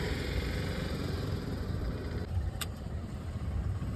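Steady low rumble of street traffic, with one brief sharp click about two-thirds of the way through.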